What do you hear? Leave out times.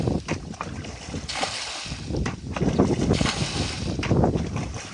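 Plastic bucket bailing muddy water out of a shallow rice-field pool.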